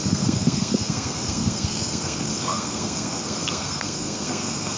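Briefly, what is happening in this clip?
Steady, high-pitched insect chorus, crickets or similar.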